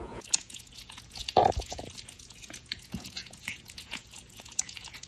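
Two kittens eating wet cat food from a plate: faint, quick chewing in scattered small clicks, with one louder sound about a second in.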